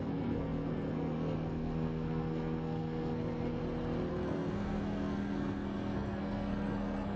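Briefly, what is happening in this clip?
Caterpillar 3126 inline-six diesel in a Freightliner FL70 truck running steadily.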